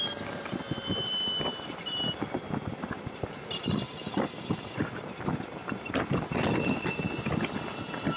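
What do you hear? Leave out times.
Motorcycle riding at freeway speed, heard through a bike-mounted camera: several steady high whining tones that drift slightly in pitch over road noise, with frequent sharp knocks and rattles.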